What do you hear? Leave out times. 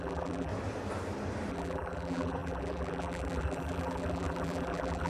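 Double-stack intermodal container freight train rolling past, its wheels clicking over the rails in a steady rumble.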